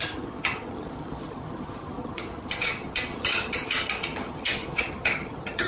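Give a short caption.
Scattered clinks and clicks of metal hand tools and hardware against the motorcycle's parts, irregular taps through the whole stretch.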